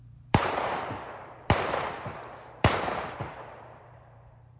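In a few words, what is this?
gunshot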